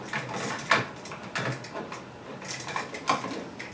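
Irregular light clicks and taps of a single-pole wall switch, its wires and a screwdriver being handled, with a sharper click about a second in.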